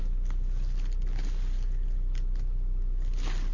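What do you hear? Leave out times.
Light rustling of a clear plastic garment bag and embroidered fabric being handled.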